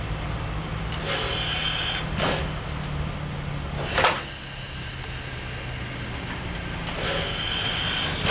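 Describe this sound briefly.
PKP Ty42 2-10-0 steam locomotive hissing steam while standing.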